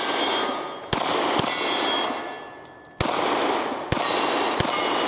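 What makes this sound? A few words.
pistol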